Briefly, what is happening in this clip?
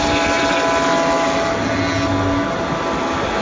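SG2540T-3S CNC router at work milling a wooden pattern: a steady spindle whine with several held tones over a mechanical hum.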